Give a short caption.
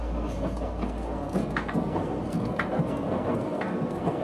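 Oigawa Railway Ikawa Line train running, with the steady rumble of wheels on rail.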